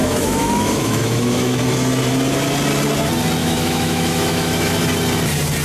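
Towboat engine running steadily at towing speed. Its pitch shifts to a new level a few times.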